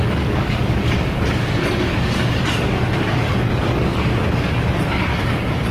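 Freight train rolling past, its last cars moving away: a steady low rumble of steel wheels on rail with a few light clicks.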